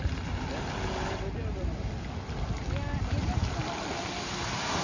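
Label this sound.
fountain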